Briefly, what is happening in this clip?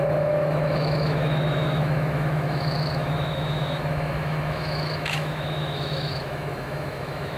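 Distant diesel locomotives of an approaching train running with a steady low drone.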